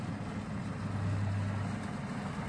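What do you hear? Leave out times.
Rice combine harvester running steadily: a diesel engine's constant low hum under a broad, even mechanical noise.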